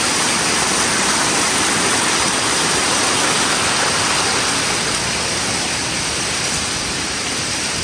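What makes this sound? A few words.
stream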